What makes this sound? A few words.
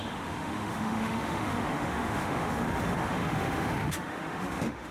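car door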